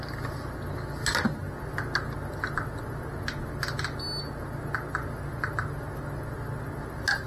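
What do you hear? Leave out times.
Scattered light clicks and taps at an uneven pace.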